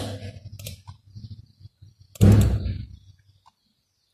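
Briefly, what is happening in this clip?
Computer mouse being clicked and its scroll wheel ticking in short runs, with a few short bursts of noise.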